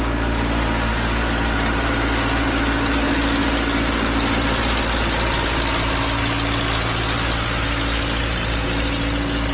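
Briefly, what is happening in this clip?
Ingersoll-Rand SD-40 single-drum roller's diesel engine running steadily as it drives over the freshly spread gravel base.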